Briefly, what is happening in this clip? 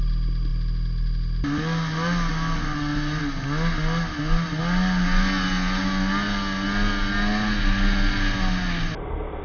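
Snowmobile engine running steadily at low revs.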